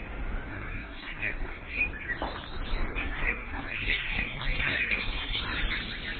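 Small birds chirping, many short calls scattered through and busier in the second half, over a low steady rumble.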